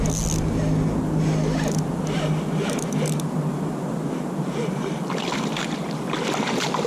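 Water lapping and sloshing around a float tube while a hooked pike is fought on the rod, with a thicker run of splashing about two-thirds of the way in as the fish thrashes at the surface.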